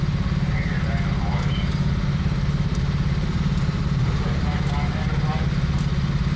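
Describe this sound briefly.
Heavy diesel engine running steadily at low revs, a deep constant drone, with faint voices in the background.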